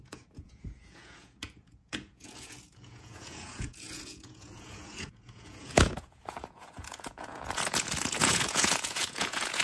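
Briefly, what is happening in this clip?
Toy packaging handled and torn open by hand.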